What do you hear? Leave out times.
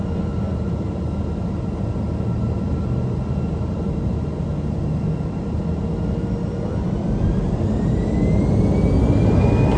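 Airbus A320's jet engine heard from inside the cabin: a steady low rumble.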